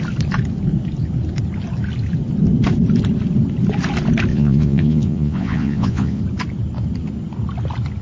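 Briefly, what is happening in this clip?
A hoe chopping into wet mud and shallow water, with splashing and sloshing as the person wades. Irregular wet strikes are scattered throughout over a steady low rumble.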